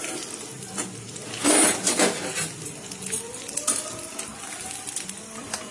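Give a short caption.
An egg-coated paratha sizzling steadily in oil in a nonstick frying pan.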